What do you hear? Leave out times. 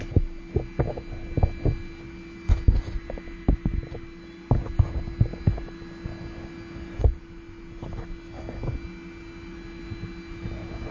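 Steady hum of a lit forge, with irregular knocks, bumps and rustling close to the microphone scattered through it.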